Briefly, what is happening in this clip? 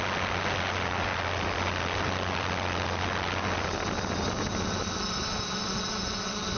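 3DR Solo quadcopter's motors and propellers running with a steady low hum, heard through the onboard camera's microphone under heavy wind rush. The noise dips briefly a few times.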